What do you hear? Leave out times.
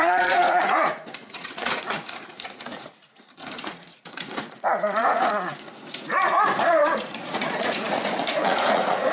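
A dog barking and growling in three loud bouts as it lunges at a kid's plastic drift trike, with the trike's plastic wheels rattling and scraping on the asphalt between them.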